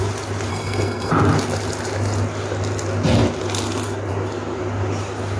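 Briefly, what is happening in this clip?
A metal pan knocking against the rim of a glass dish as thick cooked milk vermicelli is poured and scraped out of it.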